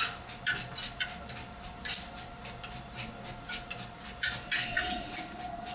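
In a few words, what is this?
treadmill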